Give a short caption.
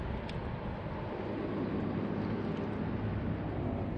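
Bass boat's outboard motor running steadily at low speed, a continuous low hum.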